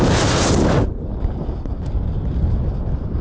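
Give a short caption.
Wind buffeting the microphone of a camera carried by a skier going downhill, with the hiss and scrape of skis on hard-packed snow that swells and fades with the turns.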